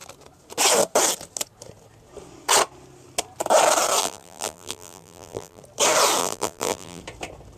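Packing tape pulled off its roll in four short strips onto a small cardboard box, each pull under a second, with small clicks and cardboard crinkles in between.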